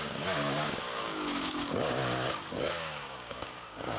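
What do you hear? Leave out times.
Several dirt bikes riding past one after another, their engines revving up and down with the throttle as each one comes by, with short lulls between passes.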